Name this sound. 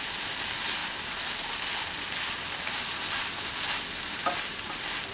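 frying pan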